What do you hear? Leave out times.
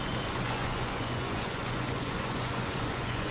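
Steady rain falling, an even hiss with scattered faint clicks.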